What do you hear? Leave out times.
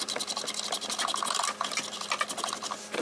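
Hands working among plastic engine-bay parts and wiring in a car's engine bay.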